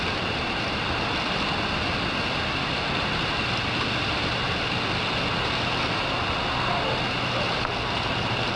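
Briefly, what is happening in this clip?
Steady hiss and patter of a thin garden-hose stream of water falling on grass.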